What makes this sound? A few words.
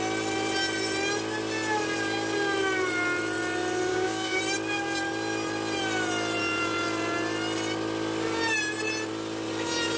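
router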